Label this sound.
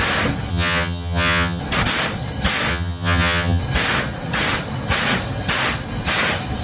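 steam locomotive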